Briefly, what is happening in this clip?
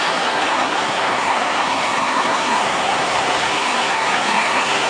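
Tracked drainage-tile plow's diesel engine running steadily as it pulls the plow through the soil, laying plastic field tile.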